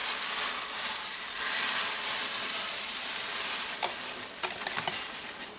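Uncooked rice poured from a plastic cup onto the plastic spoons of a paper-plate water wheel and spilling into a plastic bin below: a faint, grainy hiss for about four seconds, then a few scattered ticks as the last grains fall.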